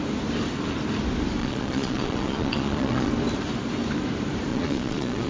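Close-miked chewing of crispy onion pakoras, with a few faint crunches, over a steady low rumble.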